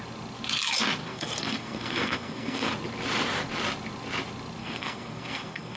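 Person biting into a kettle-style potato chip: one loud crunch about half a second in, then chewing crunches at roughly half-second intervals that fade away.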